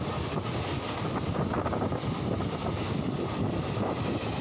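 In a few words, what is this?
train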